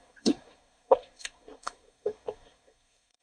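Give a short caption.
Close-up mouth sounds of a person eating pork meatballs, pork steak and rice by hand.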